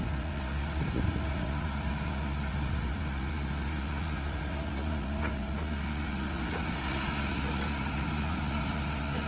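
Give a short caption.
Caterpillar crawler excavator's diesel engine running steadily under hydraulic load while loading a dump truck.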